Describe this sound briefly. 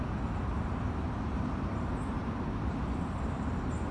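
Steady low outdoor rumble, with a few faint, short high chirps.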